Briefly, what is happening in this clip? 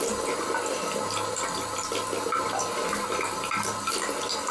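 A thin stream of water running from a bidet tap into its ceramic basin, a steady trickle and splash. A few sharp clicks stand out.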